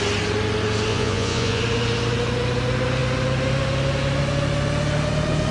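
A steady low drone with a single tone that slowly rises in pitch throughout.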